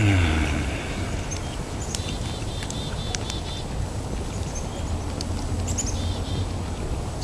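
Small wild birds chirping in short runs of quick high notes, several times over. Near the start there is a brief low hum from a person, falling in pitch, as he chews.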